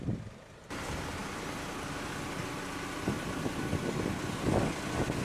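Fire engine running steadily, a continuous mechanical hum that starts abruptly about half a second in, after a short stretch of wind rumble. A few knocks near the end.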